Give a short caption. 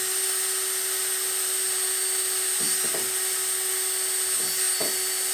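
Cordless drill spinning a wire wheel brush against a battery cable's ring terminal to scrub off corrosion. It starts with a few short bursts on the trigger.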